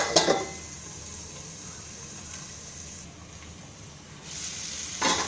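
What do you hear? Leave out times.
Chopped cabbage sizzling in oil in a pan, kept low under a steel lid while it steams.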